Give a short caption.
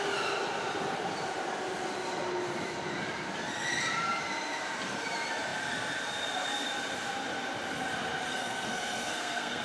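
Yokosuka Line E217-series electric train braking into the station.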